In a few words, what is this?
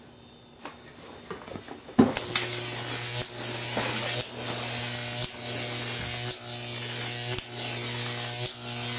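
Jacob's ladder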